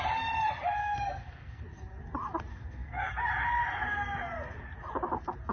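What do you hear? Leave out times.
Gamefowl roosters crowing over and over, about six long crows spread through.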